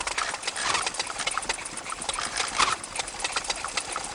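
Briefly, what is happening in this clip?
Small two-stroke engine of a VéloSoleX-style moped running with a fast, quiet puttering tick.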